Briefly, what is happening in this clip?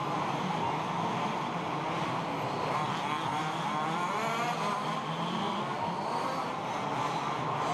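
Several 1/5-scale HPI Baja RC buggies with small two-stroke petrol engines racing together, many engines overlapping in a continuous buzzing whine whose pitches keep rising and falling as they throttle up and back off.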